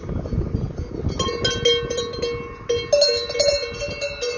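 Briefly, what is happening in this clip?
Metal cowbells hung from the necks of cows clanking irregularly as the cows walk. At least two bells of different pitch ring against each other throughout.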